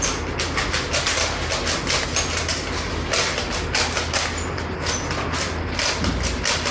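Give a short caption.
Several Rubik's cubes being turned fast at once: a dense, irregular run of plastic clicks and clatter, over a steady low hum.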